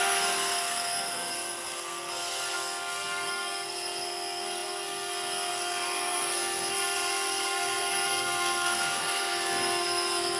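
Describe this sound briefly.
Electric RC helicopter in flight: a T-Rex 500 with a four-blade rotor head and a brushless motor. A steady motor and gear whine sits over the rotor blade noise, swelling and fading in loudness as the model flies past.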